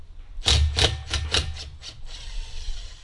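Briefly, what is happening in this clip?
Cordless power driver running in four short bursts, each a rapid clicking, as it backs self-tapping screws out of the trailer's roof rack.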